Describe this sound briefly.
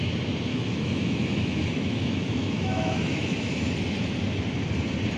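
Freight train of cement hopper wagons rolling slowly past behind an M62 diesel locomotive: a steady heavy rumble of wheels on rails, with the locomotive's diesel engine running and a sharp clank now and then.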